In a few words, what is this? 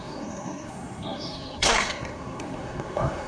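air pistol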